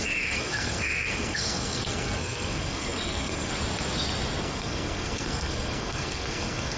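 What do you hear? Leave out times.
Tropical forest ambience: a steady high-pitched insect drone.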